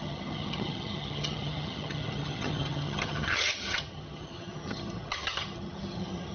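Cordless impact wrench run in one short burst about three seconds in to loosen a timing-chain guide bolt, then two quick blips of the trigger a couple of seconds later.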